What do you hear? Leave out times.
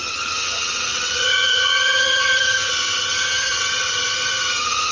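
BetaFPV Aquila16 FPV drone's small motors and propellers whining, high-pitched and steady.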